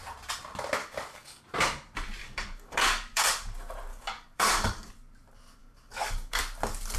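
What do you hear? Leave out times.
A metal Upper Deck The Cup hockey card tin and its contents being handled: a string of sharp clicks, knocks and clatters as the tin is opened and the cards taken out.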